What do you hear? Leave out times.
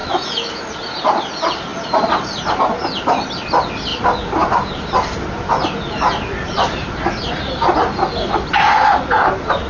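Newly hatched chicks peeping nonstop in short, high, falling chirps while the mother hen clucks softly and repeatedly.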